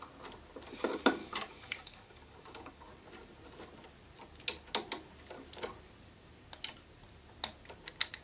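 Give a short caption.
Hand-work noise of wiring a duplex receptacle into a metal electrical box: irregular clicks, taps and rustles of stiff copper wire and the plastic receptacle, with a few louder clusters, over a low steady hum.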